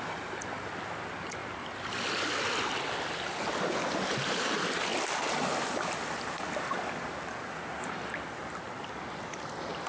Les Portes-en-Ré, France - The whales beach on Ré island
Recording of the sea during one hour on the whales beach. At the beginning, teenagers are loudly playing. Just after I move on the right, behind big rocks. It's low tide. Waves are small, ambiance is quiet. Young children are playing on the beach or in the water. On the distant whales beacon, a storm thuds.
21 May